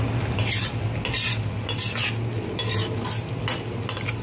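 Metal spatula scraping around a wok, stir-frying goose tongues in a sizzling spicy sauce, with irregular scrapes about every half second.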